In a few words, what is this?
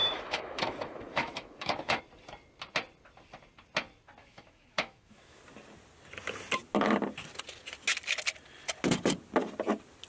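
rifle magazine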